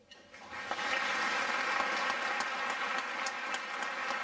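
Audience applause breaks out a moment in and swells to full within about a second, then holds steady.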